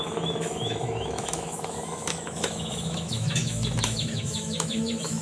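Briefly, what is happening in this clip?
Birds chirping in short repeated notes, with a handful of sharp metallic clicks and taps as the parts of a scooter's CVT clutch assembly are handled.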